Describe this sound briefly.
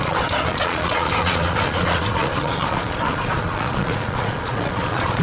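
Boxer dogs panting as they play together with a tug toy.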